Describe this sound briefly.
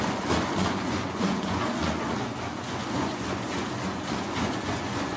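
Komatsu BR380JG-1 mobile rock crusher running: its 187 hp turbo diesel and vibrating grizzly feeder make a steady heavy rattle, with rock clattering as a loader bucket tips it into the hopper and it is shaken along the feeder.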